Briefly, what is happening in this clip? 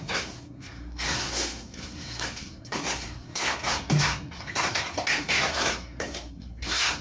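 Steel hand trowel scraping and spreading wet cement plaster over a concrete block wall, in repeated short, irregular strokes.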